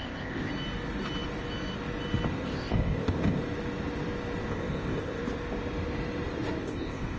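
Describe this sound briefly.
Deutsche Bahn regional train running on the rails: a steady rumble of wheels and running gear.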